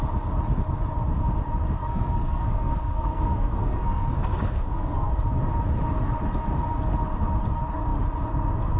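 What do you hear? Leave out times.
Wind buffeting the microphone of a bike moving along a paved path, a heavy rumbling rush, with a steady whine underneath.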